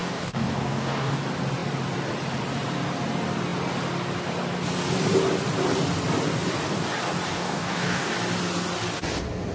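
Car wash high-pressure wand spraying water in a steady hiss over a low steady hum. The hiss grows brighter about five seconds in as the spray plays over the car, and turns duller and lower near the end.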